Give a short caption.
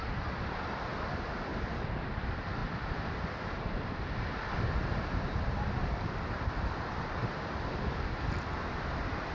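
Low surf breaking and washing up a flat sandy beach, a steady wash of water, with wind rumbling on the microphone.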